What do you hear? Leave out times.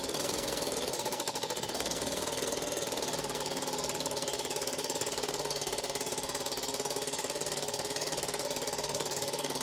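Homemade single-cylinder rotary-valve engine starting up.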